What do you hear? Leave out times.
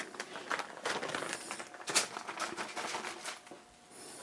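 Plastic bag of brown sugar crinkling as it is squeezed and shaken, sprinkling sugar over ribs on aluminium foil.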